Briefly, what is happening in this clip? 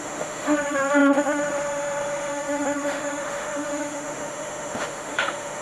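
A flying insect buzzing close by.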